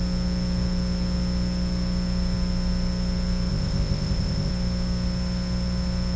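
Steady electrical mains hum with faint hiss, unchanging throughout, with no impacts or machinery to be heard.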